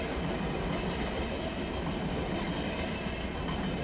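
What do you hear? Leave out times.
A DB ICE train passing.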